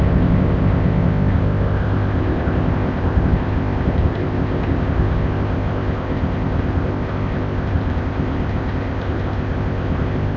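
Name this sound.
diesel engine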